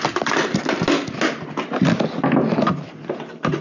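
Clear plastic toy packaging being handled and crinkled, a quick irregular run of sharp crackles and clicks.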